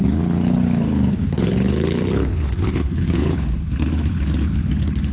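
ATV engine revving up and back down twice, then running at a steadier pitch with some clatter.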